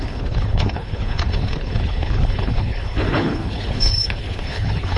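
Wind buffeting the microphone as a steady low rumble, with a few faint clicks and one short high-pitched tone about four seconds in.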